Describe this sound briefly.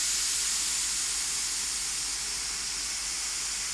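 Steam locomotive letting off steam.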